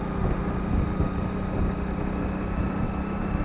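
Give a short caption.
Motorcycle engine running at highway cruising speed, its pitch rising slowly.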